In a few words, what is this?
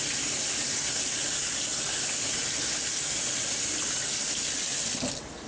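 water tap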